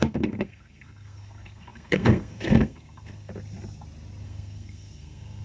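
Handling noises from working with a hand tool under a car: a quick run of clicks and knocks, then two louder scraping rustles about one and a half seconds in, over a steady low hum.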